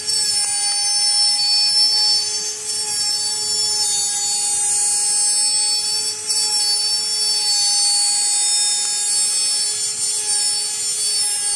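AMB/Kress FME1050 router spindle running at high speed on a home-built CNC mill: a steady whine with many overtones, wavering slightly in pitch.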